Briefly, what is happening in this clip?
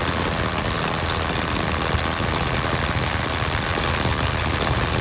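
Hilti TE 6-A36 cordless SDS rotary hammer hammer-drilling a masonry bit into a concrete curb, a loud, steady hammering rattle.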